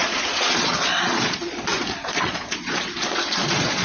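Rustling and crinkling of gift wrapping paper and book pages being handled, with a sharp click about one and a half seconds in.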